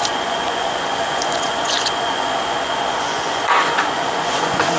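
Water poured from an electric kettle onto a wet duvet, soft squishing and dripping over a steady background hiss, with a few light clicks and one sharp knock about three and a half seconds in.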